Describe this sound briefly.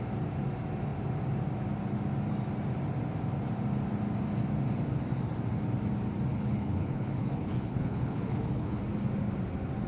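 Inside an MTR M-train carriage.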